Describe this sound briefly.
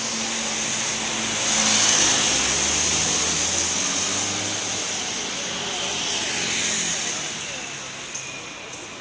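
A car drives past on a rain-wet street, its engine running low under a steady hiss of tyres on the wet road.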